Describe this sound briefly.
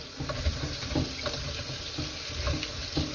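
Tap water running onto raw cut potato fries in a stainless-steel mesh strainer in a sink, rinsing the starch off them. A hand tosses the fries under the stream, making irregular light knocks.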